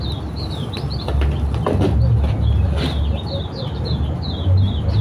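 A bird chirping over and over in short high notes, about three a second, with a low rumble underneath.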